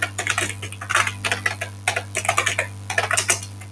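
Computer keyboard typing, keystrokes coming in several quick bursts with short pauses between them, over a steady low hum.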